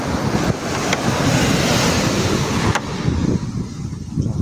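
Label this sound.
wind noise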